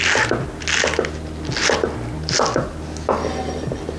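Chef's knife slicing green onions on a wooden cutting board: about five cuts, one every 0.7 seconds or so, each a short knock of the blade on the board, stopping about three seconds in.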